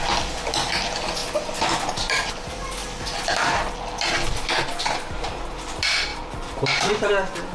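A metal spoon stirring raw chicken pieces and green masala in a metal pressure cooker, with irregular clinks and scrapes of the spoon against the pot.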